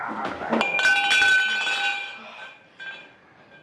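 Metal pole clanging: a couple of knocks, then a loud metallic clang about a second in that rings on and fades away over about two seconds.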